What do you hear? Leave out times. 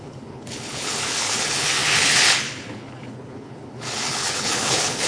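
Clear protective plastic film being peeled off a microwave door, crinkling and rustling in three or four long pulls with short pauses between them.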